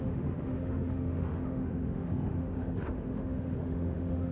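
Steady low drone of a passing roll-on/roll-off cargo ship's diesel engines carrying across the water, with a constant hum. A short, faint hiss comes about three seconds in.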